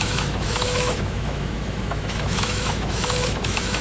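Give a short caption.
Epson L805 inkjet printer printing onto a card in its tray: the print head carriage runs back and forth in a steady mechanical run.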